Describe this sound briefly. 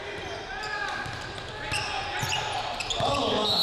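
Basketball bouncing on a hardwood gym floor amid indistinct voices of players and spectators, echoing in a large hall.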